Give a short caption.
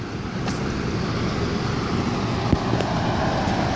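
Police SUV engines running, a steady vehicle noise.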